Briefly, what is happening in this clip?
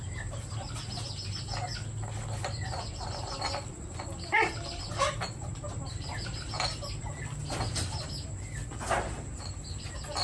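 Puppies playing.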